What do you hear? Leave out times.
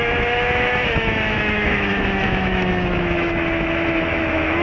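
Sport motorcycle engine at high revs, heard from on board the bike.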